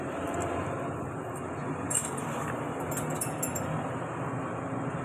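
Steady road-traffic noise, with a few light clinks of broken side-mirror glass being handled about one and a half seconds in and again a second later.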